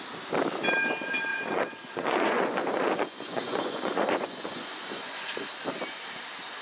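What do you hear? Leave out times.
Blackpool Flexity 2 tram running past at close range, with its electric running noise and wheels on the rails.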